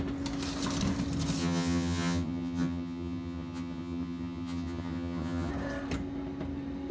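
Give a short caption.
Parchment paper crinkling and rustling as dough wrapped in it is set into a hot cast-iron skillet on an oven rack and tucked in, in two spells, over a steady low hum.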